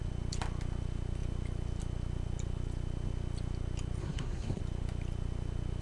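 A fork clicking and scraping now and then in a plastic salad container, about six short sharp clicks, over a steady low hum.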